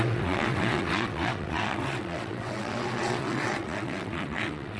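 Grave Digger monster truck's supercharged V8 engine running loud, revving up and down as the truck drives across the dirt.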